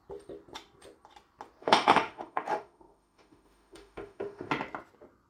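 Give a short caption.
Metal clinks and scrapes as the knurled retaining caps on the cast rocker cover of a 1936 Dorman 2RB diesel engine are unscrewed by hand.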